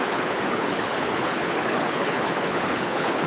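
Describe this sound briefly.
River water rushing, a steady unbroken sound with no changes.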